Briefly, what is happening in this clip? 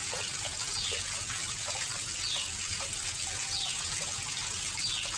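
Small garden pond waterfall: water pouring over a stone ledge and splashing steadily into the pond.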